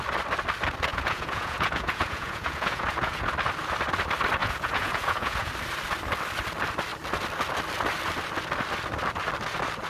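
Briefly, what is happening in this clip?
Steady rush of wind buffeting the microphone and water rushing and splashing along the hull of a boat running at speed, with a constant crackling spray-like texture.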